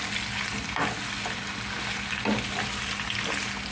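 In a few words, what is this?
frying food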